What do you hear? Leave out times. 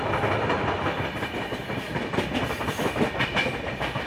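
Passenger express train running on the rails, heard from on board: a steady rumble with the wheels clicking over rail joints.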